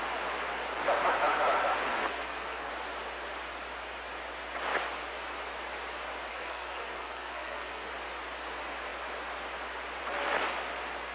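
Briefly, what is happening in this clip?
CB radio receiver static with the squelch open.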